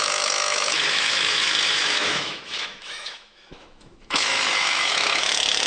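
Cordless Milwaukee impact wrench hammering, backing out the rear shock-mount bolts. It runs in two bursts of about two and a half seconds each, with a short pause between.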